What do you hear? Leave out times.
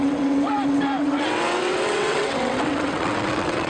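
A Whipple-supercharged 2003–04 Mustang SVT Cobra V8 accelerating hard at full throttle in highway roll races, its engine note climbing steadily in pitch and dropping back at each upshift, over several runs cut together.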